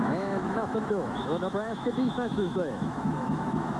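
Speech: television football commentary by a broadcast announcer.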